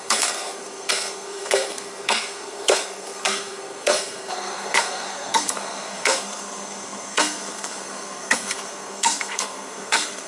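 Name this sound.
tool strikes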